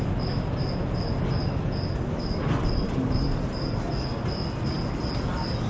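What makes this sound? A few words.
cricket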